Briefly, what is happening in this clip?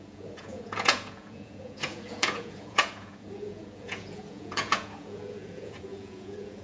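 Irregular sharp metallic clinks and knocks as a cotton candy machine's copper spinner head is worked onto its shaft with a metal rod and tightened by hand. The clinks come singly and in small clusters, over a faint steady hum.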